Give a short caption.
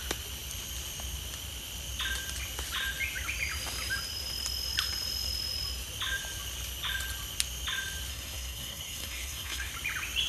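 Tropical rainforest ambience.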